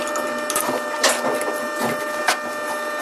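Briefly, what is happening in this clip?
Irregular metallic clicks and knocks of a wrench and hand tools working stiff, seized valve fittings on a large diesel engine, over a steady mechanical hum.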